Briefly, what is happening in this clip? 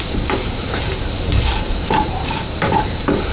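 A spatula stirring and scraping beef pieces around a heavy-bottomed pan in irregular strokes, over a faint sizzle of the meat frying in coconut oil. The cooked beef is being dry-fried until it turns black.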